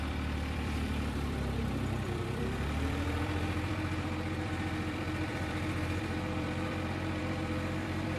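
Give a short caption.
Massey Ferguson 5245 tractor engine running while driving.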